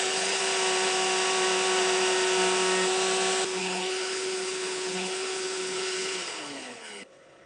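Router in a router table running at full speed with a steady high whine as a template bit trims hard ironbark. About six seconds in it is switched off and winds down, its pitch falling away.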